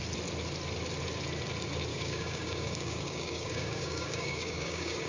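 Steady sizzle of hot oil and fried onions in a pressure-cooker pot beneath freshly added minced mutton, tomatoes and spices, with one light tap about two and a half seconds in.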